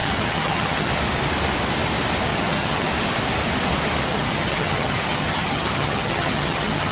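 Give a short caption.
Creek water rushing steadily over a low rocky cascade, an even, unbroken rush.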